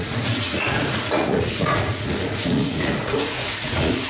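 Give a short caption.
Kitchen tap running into a steel sink while dishes and cutlery are washed, with clinks of crockery and metal throughout.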